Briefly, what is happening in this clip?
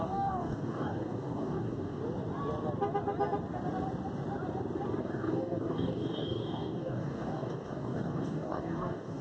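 Busy city street noise: a crowd chattering and talking over passing traffic, with a few short vehicle-horn toots.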